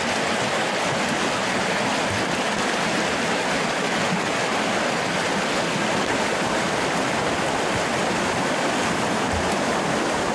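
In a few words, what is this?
creek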